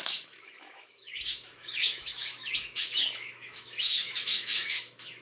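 Double yellow-headed Amazon parrot making raspy chattering sounds in four short spells with pauses between, after a brief rattling at the start.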